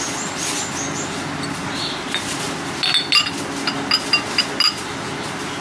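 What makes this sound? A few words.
mortar and pestle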